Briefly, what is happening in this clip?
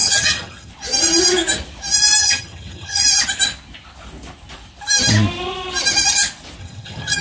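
Newborn goat kids bleating over and over in short, high calls, about ten of them.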